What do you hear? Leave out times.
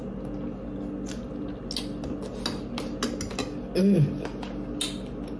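Eating sounds: scattered light clicks of a metal fork against a bowl and mouth noises while chewing boiled chicken, over a steady low hum.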